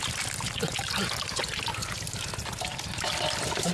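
Shallow water trickling and splashing, with many small scattered clicks and knocks.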